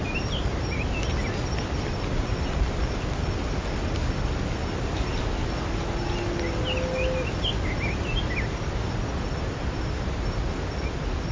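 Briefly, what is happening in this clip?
Outdoor valley ambience.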